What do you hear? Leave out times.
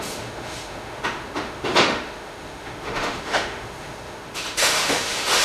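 Household handling sounds: a few sharp knocks and a door bumping shut.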